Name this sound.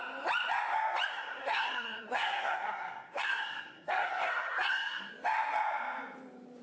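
dog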